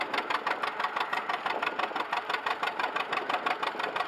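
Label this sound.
tractor engine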